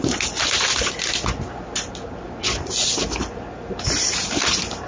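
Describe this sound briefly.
A sheet of paper being folded over and over into a tight strip, creasing and rustling in irregular crackles.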